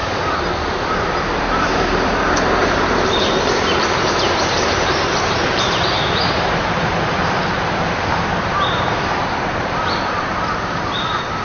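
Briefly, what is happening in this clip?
Outdoor ambience of steady background noise, with a scattering of short, high bird calls.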